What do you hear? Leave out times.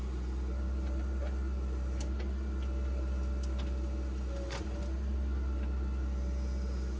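Land-clearing machine's engine running steadily under load, with scattered sharp cracks and knocks over it.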